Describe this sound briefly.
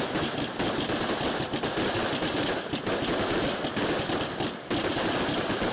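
Fireworks finale.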